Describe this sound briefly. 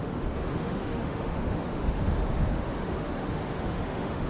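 Ocean surf washing onto a sandy beach as a steady rush, with wind buffeting the microphone.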